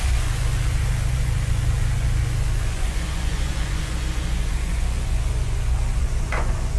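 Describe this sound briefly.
Mushrooms sizzling in a hot wok over a low steady hum.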